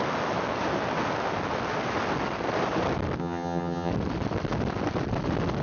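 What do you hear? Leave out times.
Steady rush of wind and road noise at speed, with wind buffeting the microphone. The noise shifts in tone a few times.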